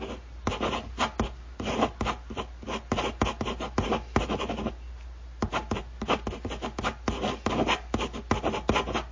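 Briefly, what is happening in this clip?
Ballpoint pen writing on paper in quick, scratchy strokes.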